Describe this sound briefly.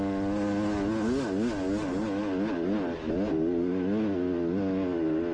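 Enduro dirt bike engine being ridden hard, revving up and down over and over as the throttle is worked.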